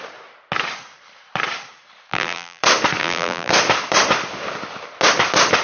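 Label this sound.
fireworks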